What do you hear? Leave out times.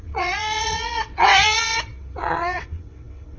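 A domestic cat meowing repeatedly: four drawn-out meows in quick succession.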